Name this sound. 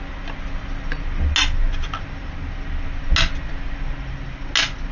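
glass ramekin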